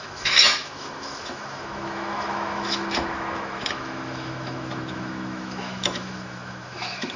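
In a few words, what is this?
impact wrench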